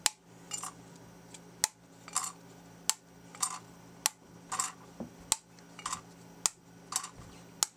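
Brittle machined plastic strips being snapped out of a sheet by hand, one at a time: a sharp snap about every second, each followed by a light clatter as the freed strip drops onto the metal vacuum plate.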